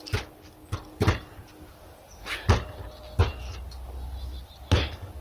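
A basketball bouncing on asphalt: a few scattered faint thuds, then a louder knock about four and a half seconds in.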